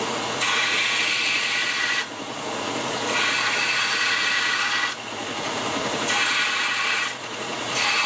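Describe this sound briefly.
Bench belt sander running steadily.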